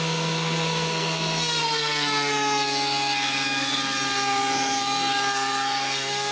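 Ridgid benchtop thickness planer running as a padauk board is fed through it. Its motor pitch drops about one and a half seconds in as the cutterhead takes the cut and stays lower under load, then rises again near the end as the board clears.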